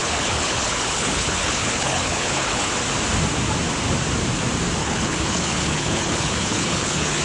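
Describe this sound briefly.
Heavy rain falling steadily in a tropical downpour, a dense, unbroken hiss of rain.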